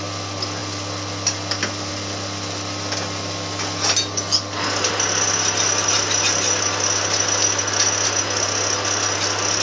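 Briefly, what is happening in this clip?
Metal lathe: scattered clicks and knocks as the three-jaw chuck and its small workpiece are handled by hand.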